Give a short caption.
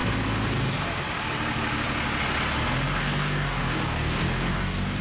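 Diesel engine of an Isuzu Forward six-wheel dump truck running steadily, heard close by.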